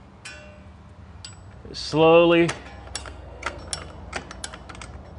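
Self-adjuster star wheel of a rear drum brake clicking as it is turned out by hand, a series of light metallic clicks. A short hum from a person comes about one and a half seconds in.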